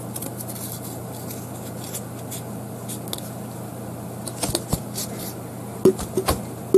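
Broken fishing rod sections handled at the bench during an epoxy repair: faint scattered ticks, then a cluster of sharp clicks and light knocks in the last few seconds, over a steady low hum.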